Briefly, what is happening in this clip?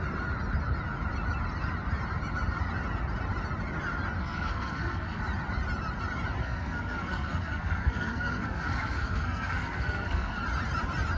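A large flock of geese calling in flight.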